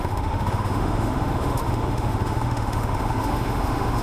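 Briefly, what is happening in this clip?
Royal Enfield Himalayan's 411 cc single-cylinder engine running steadily as the motorcycle climbs a dirt trail uphill.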